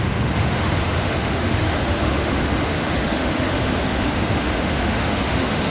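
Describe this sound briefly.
Steady rushing of a river in flood, brown floodwater pouring fast and overflowing its banks.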